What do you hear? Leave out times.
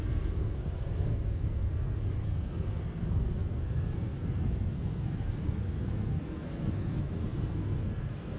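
Wind buffeting the microphone in a steady low rumble, with the wash of surf behind it.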